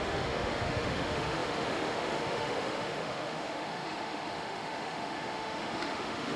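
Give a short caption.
Comfort-Aire 15,100 BTU window air conditioner running with its GMCC compressor and fan on low speed.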